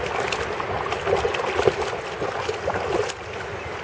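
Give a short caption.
A small dog splashing with its muzzle and paws in shallow seawater, digging at the sand around a stick.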